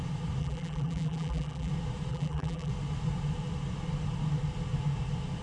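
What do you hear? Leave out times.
Brooks Falls and the rapids below it rushing steadily, a constant deep wash of falling water with no breaks.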